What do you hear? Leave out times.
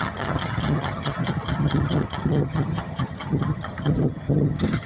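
Doosan DX340LCV excavator's diesel engine running and rising and falling under hydraulic load as it digs and loads, with frequent knocks and clatter of rock dropping into a dump truck's bed.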